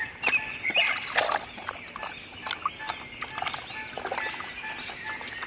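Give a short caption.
Water splashing and sloshing as a plastic toy auto rickshaw is pushed by hand through a muddy puddle, with birds chirping in short repeated phrases.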